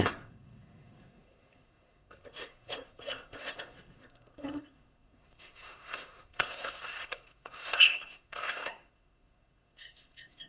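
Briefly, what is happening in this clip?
Metal tools and parts of an antique brass and cast-iron camp stove being handled.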